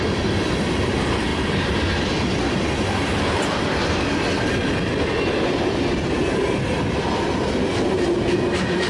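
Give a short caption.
Tank cars and boxcars of a mixed freight train rolling past, a steady rumble with the clatter of steel wheels on the rails.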